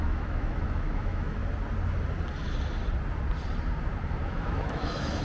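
Steady outdoor background noise: a low rumble with a faint hiss above it and no distinct event.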